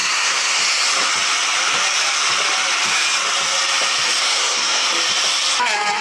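Electric angle grinder with an abrasive disc grinding and sanding the carved wood of a timber post, a steady rough hiss. Near the end a different, more tonal motor whine takes over.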